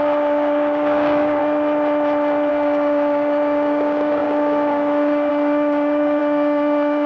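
A football commentator's long, drawn-out shout of "gooool", held on one steady pitch without a break, over crowd noise.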